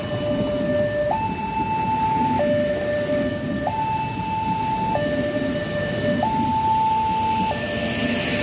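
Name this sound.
crossing alarm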